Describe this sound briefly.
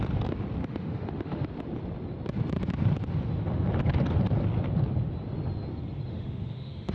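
Aerial fireworks display: a dense, continuous barrage of shell bursts and crackle, the closing volley of the show.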